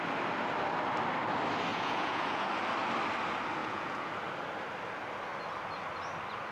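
A car passing on the highway: road and tyre noise swells to a peak about one and a half to two and a half seconds in, then fades back into a steady background rush.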